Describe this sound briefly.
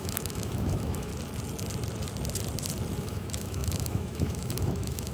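Wind buffeting the microphone over the low rumble of bicycle tyres rolling on a concrete path, with scattered sharp clicks and crackles.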